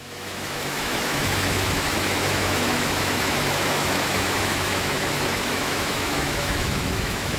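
Fast-flowing river water rushing and churning as white water, a steady full hiss that fades in over the first second.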